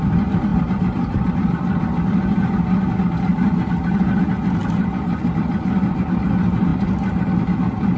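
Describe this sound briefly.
Boston Whaler Outrage's outboard engine running at a steady speed while the boat is under way, with a constant low drone and no change in pitch.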